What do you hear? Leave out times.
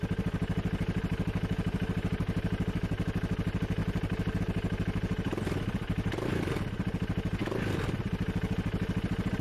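KTM 640 LC4 single-cylinder four-stroke engine idling with a few short throttle blips, its silencer removed so it runs on the bare header pipe.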